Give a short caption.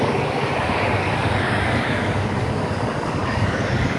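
Mercedes GLE 450 SUV driving slowly past, its engine and tyres heard as a steady low rumble, mixed with wind buffeting the microphone.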